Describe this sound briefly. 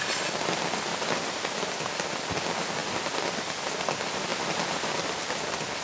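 Steady rain falling, with scattered individual drops striking a surface.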